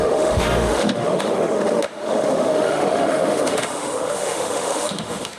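Skateboard wheels rolling on rough asphalt, a steady grinding roll broken by a few sharp clacks of the board hitting the ground, the loudest about two seconds in and near the end.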